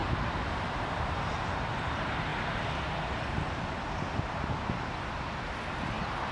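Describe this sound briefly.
Steady rushing jet noise from a four-engined Qantas Boeing 747 rolling away down the runway.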